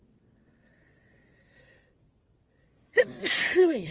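A woman sneezes once, loudly and suddenly, a little after three seconds in.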